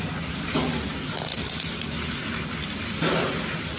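Squeeze bottle of mayonnaise farting as air spurts out with the mayonnaise: a spluttering burst about one and a half seconds in, then a shorter one after three seconds.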